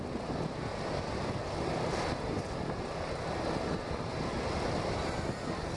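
Steady rushing noise with no clear pitch, like wind across a microphone or a large fan.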